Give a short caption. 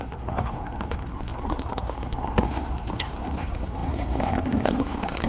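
Fuel pouring from a disconnected fuel line and splashing onto the floor, with scattered small clicks.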